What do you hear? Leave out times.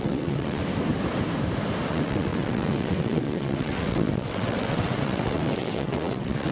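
Rough storm surf breaking and washing up a sandy beach in a steady, loud rush, with strong wind buffeting the microphone.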